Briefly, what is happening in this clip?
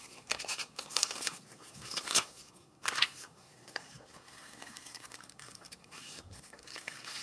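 Red-handled steel scissors snipping through a paper activity sheet in short, irregular cuts, following a zig-zag line, with the paper rustling as it is turned.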